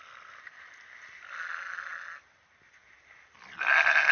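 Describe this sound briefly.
Sheep bleating, a run of calls.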